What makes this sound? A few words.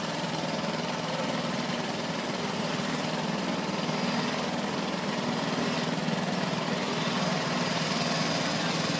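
lawn mower engine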